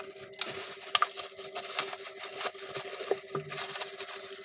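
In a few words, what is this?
plastic wrap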